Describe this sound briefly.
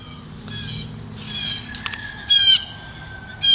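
Birds chirping in many short, high, repeated calls, often in quick runs of three or four, over a faint steady low hum.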